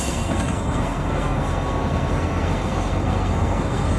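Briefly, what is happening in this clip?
Truck engine running steadily on the move, a low drone over road noise.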